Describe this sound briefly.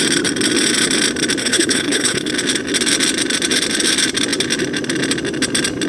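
Belgian balance siphon coffee maker brewing: boiling water and steam pushed from the heated copper boiler through the siphon tube into the glass bowl, bubbling and gurgling through the coffee grounds.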